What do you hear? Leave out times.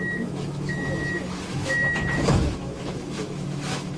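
Tram's door-closing warning.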